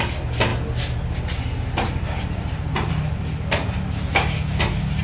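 Eatery background: a steady low hum with about seven sharp clicks and knocks at irregular intervals.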